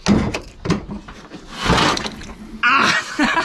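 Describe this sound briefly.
Clunks of a Ford van's bonnet being unlatched and raised.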